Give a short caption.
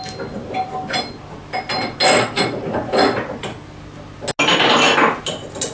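Metal rigging hardware clinking and clanking as a steel cable and its fittings are handled on a pull-test rig: a series of sharp metallic knocks with short ringing.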